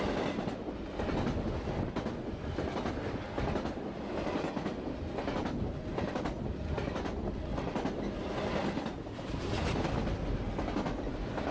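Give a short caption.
Long freight train rolling past at moderate speed: the cars' steel wheels clack over the rail joints in a steady run of clicks over a continuous rumble.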